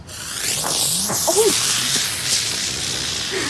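A short click, then, starting about half a second in, a ground firework fizzing loudly as it sprays sparks across the pavement, a steady hiss with a wavering swish.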